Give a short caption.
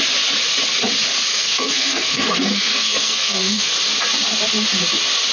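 Onions and vegetables sizzling in hot oil in an aluminium pot, a steady frying hiss throughout.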